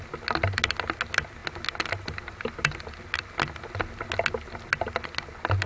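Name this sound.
rain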